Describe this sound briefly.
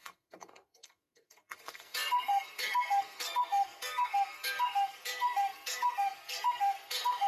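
Hubert Herr cuckoo clock's high-pitched two-note cuckoo call, each call with a strike on a very small coiled gong.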